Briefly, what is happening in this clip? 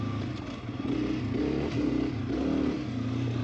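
Honda CRF250F dirt bike's single-cylinder four-stroke engine running continuously, its pitch rising and falling as the throttle is opened and closed.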